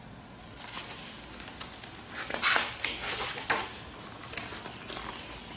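A picture book's paper page being turned and the book handled: soft rustling and sliding of paper, loudest from about two and a half to four seconds in.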